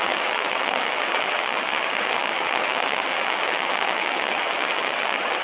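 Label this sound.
stream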